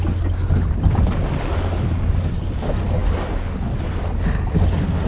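Wind buffeting the microphone over waves washing against a boat's hull: a steady rumble and hiss.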